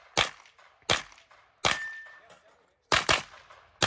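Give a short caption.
A carbine firing a rapid string of shots, many of them in quick pairs, with short pauses between groups as the shooter moves from target to target. About eighteen shots in all.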